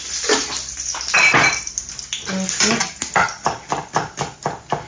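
Large kitchen knife chopping on a wooden cutting board in quick, regular strokes, about four a second, from about two and a half seconds in. Before that, hot oil sizzles in a pan and a metal pan or utensil clanks once, loudly.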